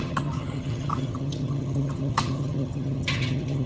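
Scattered small clicks and taps of craft materials being handled on a table (a cardboard toilet-paper tube, sticks and scissors), with one sharper click about two and a half seconds in, over a steady low hum.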